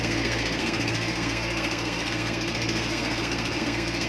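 Steady mechanical hum with a fast, even rattle from a small motor running.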